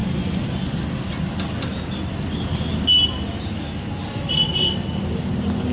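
Steady low street rumble, with two short high-pitched beeps about two and a half and four and a half seconds in.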